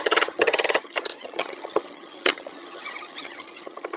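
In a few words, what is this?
power tool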